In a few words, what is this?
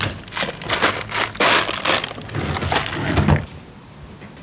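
rummaging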